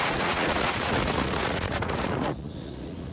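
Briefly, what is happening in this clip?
Wind buffeting the microphone of a phone carried on a moving two-wheeler, a loud steady rush.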